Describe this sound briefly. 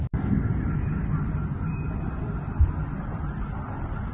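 Outdoor background noise, a low steady rumble.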